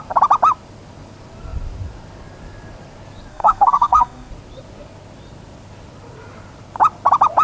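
Zebra dove (perkutut) cooing three times, about every three and a half seconds. Each phrase is an opening note followed by a quick run of three or four rolling coos.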